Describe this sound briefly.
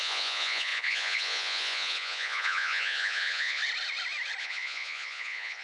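Electric motor of a radio-controlled rock crawler whining high, the pitch wavering up and down all the while as the throttle is eased for a slow crawl. The motor is struggling at crawl speed: it does not like moving slowly.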